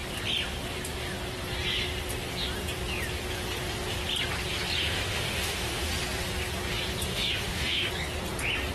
Birds singing, Traffic Sound, In the Bus station, Dogs barking
Zoom H2n MS+XY
4 November 2014, 08:16